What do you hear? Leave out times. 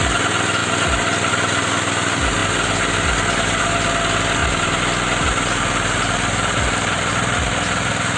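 Petrol engine of a walk-behind tractor running steadily, driving a rotary mower through tall grass.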